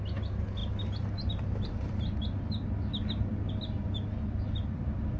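Chicks a couple of days old peeping: a quiet, steady run of short, high peeps, several a second, over a low steady hum.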